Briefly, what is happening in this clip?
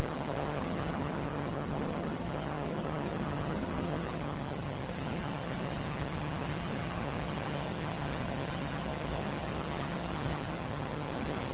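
Steady noise of wind and rushing water in wet, wild weather, with wind buffeting the microphone.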